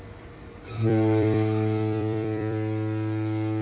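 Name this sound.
ship horn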